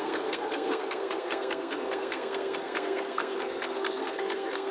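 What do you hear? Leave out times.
KiHa 122 series diesel railcar under way, heard sped up to double speed: the engine and drive give steady whining tones that slowly drift in pitch, over a fast, dense clatter of wheels on rail.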